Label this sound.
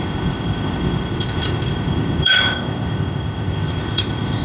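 cooking pot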